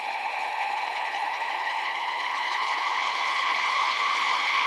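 Hissing static, like an untuned radio, with a few faint held tones in it, slowly swelling louder.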